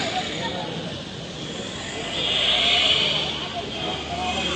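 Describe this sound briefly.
Busy outdoor ambience: indistinct voices of people over a steady bed of traffic noise.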